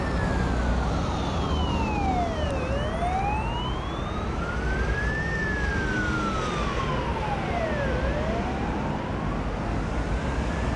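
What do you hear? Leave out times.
Emergency sirens of a fire engine and an ambulance.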